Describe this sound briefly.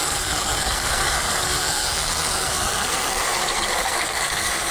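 Electric drill boring into the rendered masonry wall to widen the hole where the cable comes through.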